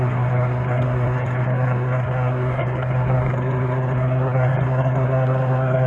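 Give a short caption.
Engine of a 1928 Norton motorcycle with a J.A.P. engine running steadily at road speed, with a rush of wind on the helmet-mounted microphone.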